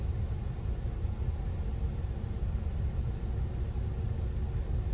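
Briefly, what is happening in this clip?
A public bus's engine idling while the bus stands still, giving a steady low rumble heard from inside the bus.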